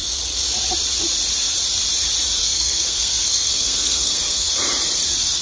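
Steady, high-pitched chorus of insects shrilling without a break.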